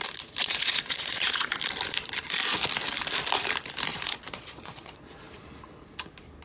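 Foil wrapper of an In The Game Heroes and Prospects hockey card pack being torn open and crinkled: a dense crackling that lasts about five seconds, followed by a few faint clicks as the cards are handled.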